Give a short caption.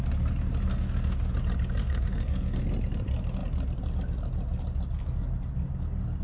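A car engine idling with a steady low rumble.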